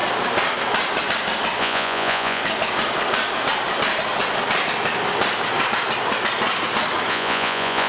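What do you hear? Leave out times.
1925 John Deere Spoker D's two-cylinder engine running steadily at idle, with a fast, even beat of firing pulses.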